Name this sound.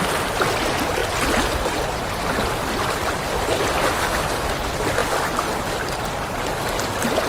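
water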